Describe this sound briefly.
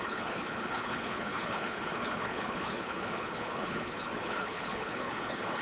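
Steady running noise of a Mercedes-Benz 1626 coach on the move, engine and road noise heard from inside, with a light ticking that repeats at an even pace.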